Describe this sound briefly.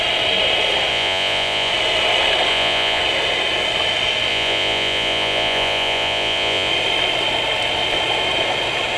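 Underwater ambient sound picked up through a GoPro Hero3's waterproof housing: a steady, muffled hiss with a fine crackle, and a faint steady high tone.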